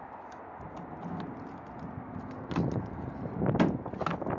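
Keys jangling in the tailgate lock of a 2014 GMC Sierra pickup, with small clicks, then a few louder clunks of the lock and latch as the tailgate is unlocked and its handle pulled, about three seconds in.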